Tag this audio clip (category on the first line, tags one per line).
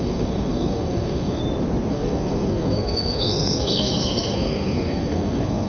Soundscapes > Nature
wind
field-recording
birds
cicadas